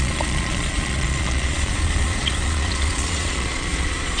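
Water sloshing and bubbling as koi crowd and splash in the shallow water of a drained pond, over a steady low mechanical hum like a running pump.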